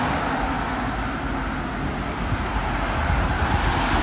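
Road traffic noise, a steady hum and rumble, with wind buffeting the phone's microphone.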